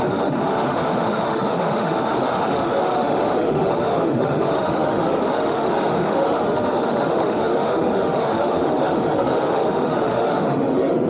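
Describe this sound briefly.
Wind rushing over the microphone held out of the open window of a moving KiHa 205 diesel railcar, mixed with the railcar's running noise.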